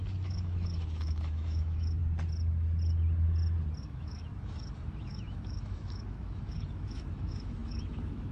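Cricket chirping steadily and evenly, nearly three short high chirps a second. A low hum underneath stops a little under halfway.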